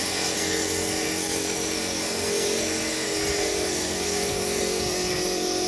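Paint-spraying rig running steadily for a metal fence job: a constant motor hum with a hiss over it.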